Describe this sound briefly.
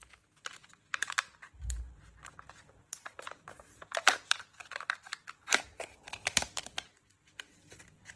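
The seal being peeled off a Kinder Joy egg's toy half, crinkling and tearing in irregular bursts, with small plastic clicks and crackles as the toy capsule is handled.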